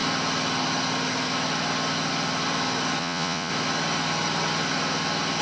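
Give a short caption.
Zero-turn riding mower's engine idling steadily after a cold start.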